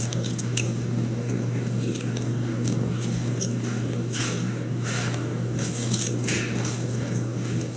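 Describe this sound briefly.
Close-up eating sounds: chopsticks cutting and tearing at a crisp-edged okonomiyaki with browned, crunchy cheese, and chewing of the mouthful, heard as scattered small crackles and clicks. A steady low hum runs underneath.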